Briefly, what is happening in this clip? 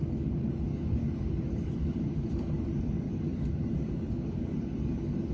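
Steady low rumble of a Boeing 737-800's jet engines at taxi power, heard inside the passenger cabin, with an even hum running through it.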